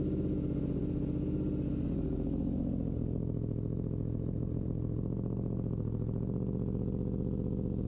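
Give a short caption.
Yamaha quad's engine running at a steady idle just after starting.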